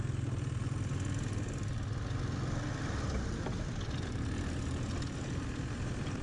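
A VW Beetle buggy's air-cooled flat-four engine running steadily while the buggy drives along, easing off slightly about a second in.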